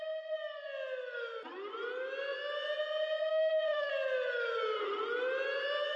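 A wailing siren, its pitch sweeping up quickly and then sliding slowly down, starting a new sweep twice, growing louder as it goes.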